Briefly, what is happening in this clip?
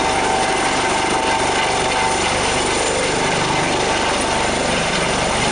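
Coast Guard HH-65 Dolphin twin-turbine helicopter hovering close by: loud, steady rotor and engine noise with a high whine over it.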